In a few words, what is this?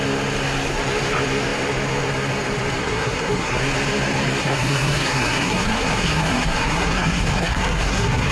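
jet ski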